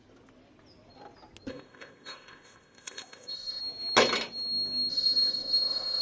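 Boiled-corn vending machine in operation: a steady high-pitched whine starts about halfway through, a single knock sounds just after it, and a low motor hum joins. Whine and hum run for about three seconds and cut off sharply together. A few faint clicks come before.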